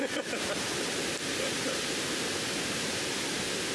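Steady rushing noise of running water, even and unbroken, with a few spoken words at the very start.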